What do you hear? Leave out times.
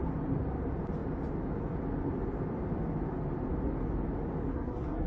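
Steady cabin noise of a jet airliner in cruise: an even rush of engine and airflow noise, strongest in the low range, with a few faint high ticks.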